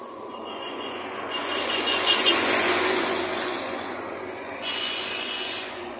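A vehicle passing close by. Its noise swells to a peak about two and a half seconds in, then fades away.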